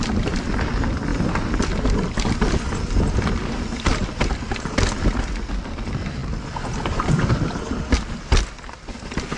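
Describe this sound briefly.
Norco Sight full-suspension mountain bike riding down a rooty dirt and rock trail: tyres rolling and crunching over the ground, with frequent rattles and knocks from the bike over roots and rocks and a steady low rumble.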